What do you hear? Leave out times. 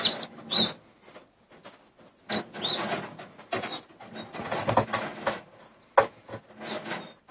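Fledgling birds being hand-fed, giving short, faint begging chirps again and again, with wing flutters and rustling among them.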